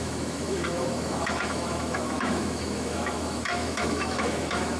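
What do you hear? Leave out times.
Sharp, irregular clicks and taps of a thin metal tool against a bench grinder's tool rest and wheel guard while the rest-to-wheel gap is set, over a steady low hum.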